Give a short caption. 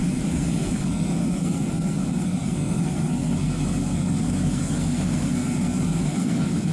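JCB 3DX backhoe loader's diesel engine running steadily under load while the backhoe arm digs and scoops soil.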